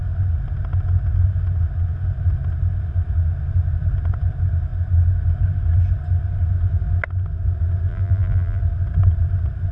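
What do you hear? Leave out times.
Steady low rumble on the flight deck of an Airbus A330-200 rolling slowly along a concrete runway, with a faint steady hum above it and a few light clicks; it grows slightly louder over the stretch.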